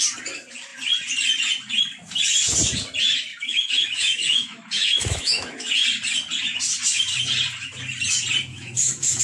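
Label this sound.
budgie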